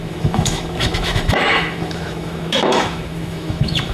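Chef's knife cutting a peeled butternut squash in half lengthwise on a wooden cutting board, with a sharp knock about one and a half seconds in and a second knock near three seconds as the halves part on the board.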